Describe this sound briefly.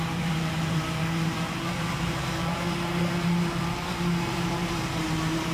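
Claas self-propelled forage harvester working under load while chopping grass, with a tractor running alongside.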